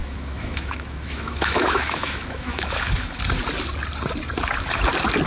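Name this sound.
mud sloshing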